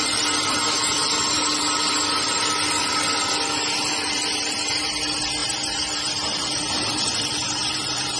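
Fish feed pellet extruder running steadily: a constant machine drone with one held mid-pitched tone, unchanging throughout.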